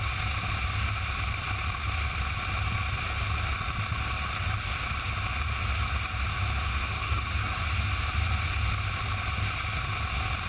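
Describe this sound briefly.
Motorcycle cruising steadily at road speed: a constant low wind rumble on the microphone mixed with engine and road noise, with no change in pace.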